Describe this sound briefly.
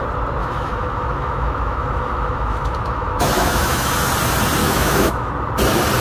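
Compressed-air spray gun laying clear coating onto a headlight lens at about 57 psi.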